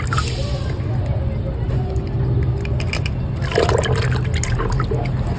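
Water sloshing, trickling and dripping as a small plastic toy tractor is dunked and rubbed by hand in a plastic tub of water, with light irregular clicks of plastic. A steady low hum runs underneath.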